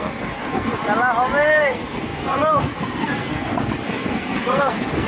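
Steady running noise of a local EMU train at speed, with the Vivek Express alongside on the next track and wind on the microphone. Short rising-and-falling shouts come from passengers, loudest about one and a half and two and a half seconds in and again near the end.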